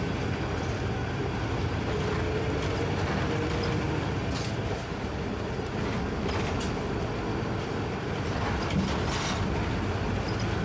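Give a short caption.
Interior running sound of an Isuzu Erga Mio city bus, its inline-six diesel engine droning steadily as the bus cruises, with several brief knocks and rattles along the way.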